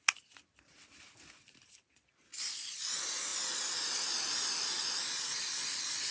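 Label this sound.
spray can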